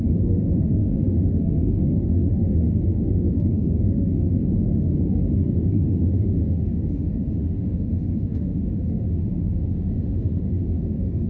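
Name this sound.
airplane cabin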